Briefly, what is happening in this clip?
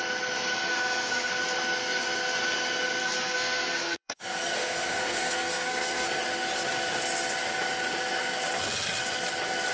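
Boeing 737-900ER's CFM56-7B jet engines at taxi power heard from the cabin over the wing: a steady whine of several held tones over an even rushing hum.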